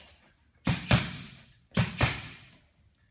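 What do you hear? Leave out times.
Punches and kicks smacking into a Revgear Tombstone striking pad.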